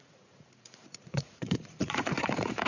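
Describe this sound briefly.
Hand ratchet clicking in irregular runs, with the socket and tools clinking against metal, as a bolt on a blower motor housing is worked out.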